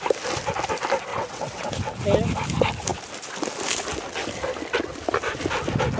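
Several dogs panting hard close by, worn out from running the trail.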